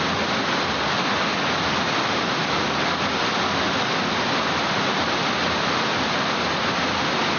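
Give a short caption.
Loud, steady rush of fast-flowing mountain water, unbroken and even throughout.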